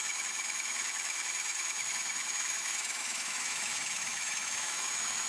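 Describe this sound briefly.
Hammer drill with a half-inch masonry bit boring into a concrete wall, running steadily under load.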